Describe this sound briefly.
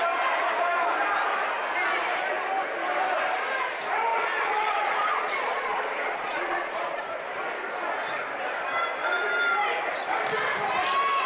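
Gymnasium crowd at a high school basketball game, many voices chattering and calling out at once, with a basketball bouncing on the hardwood court.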